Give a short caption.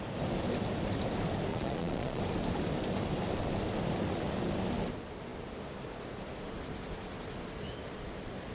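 Rushing water of a stream running over rocks.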